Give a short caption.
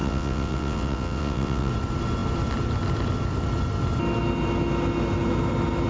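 Steady drone of an aircraft's engine and propeller in flight, heard from inside the cabin.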